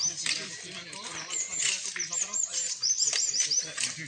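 A small songbird singing quick runs of short, hooked high chirps, three runs in all, over a low murmur of men's voices. A few sharp knocks come through, the loudest about half a second in.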